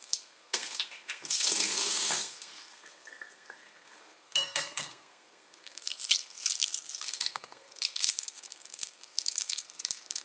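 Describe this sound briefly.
Hard-boiled eggs knocked and cracked against a glass bowl, one knock leaving a short glassy ring.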